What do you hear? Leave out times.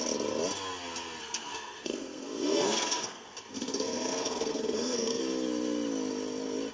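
Beta 300RR single-cylinder two-stroke enduro engine revving up and down in repeated throttle bursts as the bike works its way up a rocky trail, with brief drops where the throttle closes. A couple of sharp knocks stand out.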